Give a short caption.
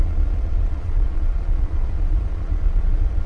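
Engine of the loader or skid steer that carries the hydraulic snowblower attachment, running steadily with a loud, even drone.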